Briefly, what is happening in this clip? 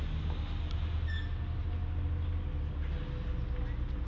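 Low, steady rumble of a moving vehicle.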